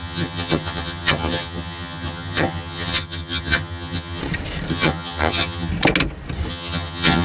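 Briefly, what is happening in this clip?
Ratchet spanner clicking in short, irregular runs on the clutch master cylinder's bracket bolts, with a few louder knocks of the tool against the metal bracket.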